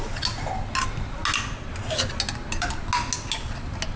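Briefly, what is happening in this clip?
A metal utensil clicking and scraping against a glass jar while chilli jam is scooped out into a saucepan.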